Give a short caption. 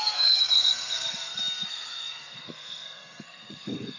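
ParkZone Habu 2 electric ducted-fan jet at full throttle on a 5S pack.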